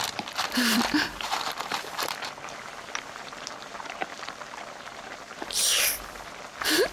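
Sparse light clicks and crunches of dry pet-food kibble, with a short squeaky chirp about half a second in and another short rising squeak near the end.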